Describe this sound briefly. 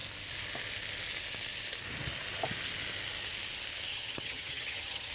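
Beef chunks searing in hot rendered bacon fat in a frying pan.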